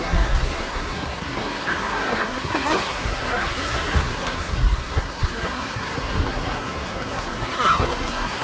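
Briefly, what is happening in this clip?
Sea surf washing ashore in a steady hiss, with gusts of wind buffeting the microphone in low rumbles.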